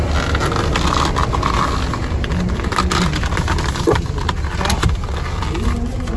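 Rustling and small clicks of a tight leather steering wheel cover being stretched and pushed onto a car's steering wheel by hand, with one sharp snap about three and a half seconds in, over a low steady rumble.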